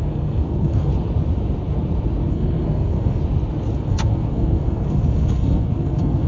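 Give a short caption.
Steady low rumble of a car travelling at road speed, heard from inside the cabin.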